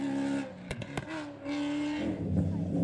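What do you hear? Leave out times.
Cross-country rally-raid 4x4 cars driven hard on a gravel stage, their engines revving up and down through gear changes as they pass. The sound breaks off abruptly a few times between cars.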